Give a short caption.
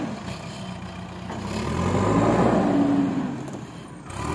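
JCB 3DX backhoe loader's four-cylinder diesel engine revving up and down several times as it works the front loader bucket.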